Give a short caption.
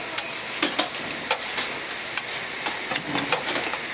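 Tteokgalbi patties of minced meat sizzling on a hot flat-top griddle: a steady frying hiss with sharp clicks now and then.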